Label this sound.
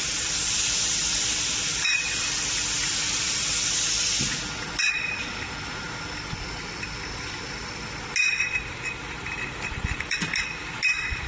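glass bottles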